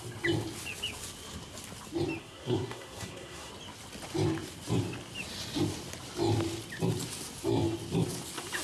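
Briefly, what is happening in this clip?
Four-week-old chickens, Cornish cross meat birds and egg-layer pullets, peeping with short high cheeps throughout.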